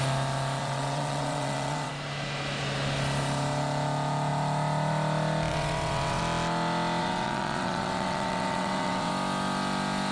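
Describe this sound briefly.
Caterham Seven's engine singing sweetly under way, holding a steady note over wind and road noise.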